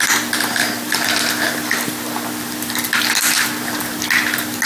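Chihuahua eating from a plastic bowl: scattered crunches and small clicks against the bowl, a quick cluster of them a little over three seconds in, over a faint steady hum.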